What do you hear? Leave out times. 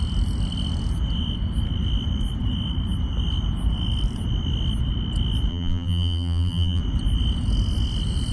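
Crickets and other grass insects calling at night: one chirps in a steady, even pulse, while higher chirring from others fades in and out.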